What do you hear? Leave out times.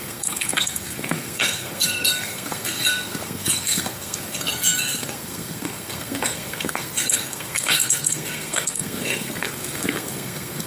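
A dog licking another dog: faint, irregular wet licking and smacking sounds with light clinks of collar tags.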